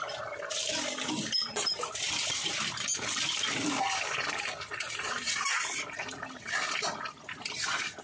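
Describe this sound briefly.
Chicken curry sizzling and bubbling in a metal wok over a wood-fired mud stove, with scattered sharp metallic knocks and clanks of the lid and utensils against the pan.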